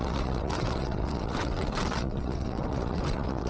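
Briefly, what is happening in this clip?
Wind buffeting a moving microphone: a loud, steady rumble, with a few sharp clicks scattered through it.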